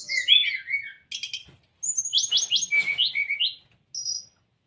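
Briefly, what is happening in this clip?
Brown-chested jungle flycatcher (sikatan rimba dada coklat) singing: varied rapid chirps, trills and sliding whistled phrases in short bursts with brief pauses.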